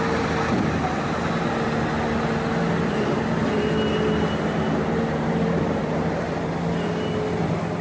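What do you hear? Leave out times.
Mercedes-Benz heavy-haul tractor unit's diesel engine running steadily as it pulls a heavily loaded low-loader at walking pace.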